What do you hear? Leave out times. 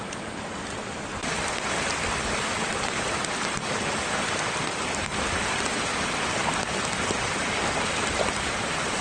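Heavy wet snow falling and pattering on surfaces.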